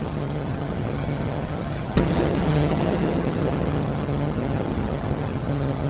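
A single loud firework bang about two seconds in, its rumble dying away over the next couple of seconds, over a steady background din.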